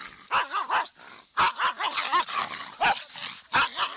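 Dogs barking and yipping as they play-fight: a string of short, loud barks with higher, wavering yips between them.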